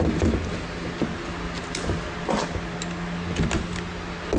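Scattered clicks and knocks of a cordless driver and a steel computer case being handled on a workbench, about seven in all, the loudest a heavy knock near the end, over a steady low hum.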